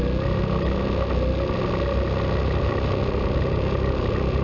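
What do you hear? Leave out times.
ATV engine running under steady part throttle while driving along a trail. Its pitch holds fairly level, with small rises and dips.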